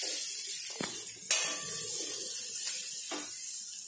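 Sliced onions and chilli powder sizzling in oil in a metal pan, stirred with a metal spoon that scrapes and knocks against the pan a few times, the loudest knock about one and a half seconds in.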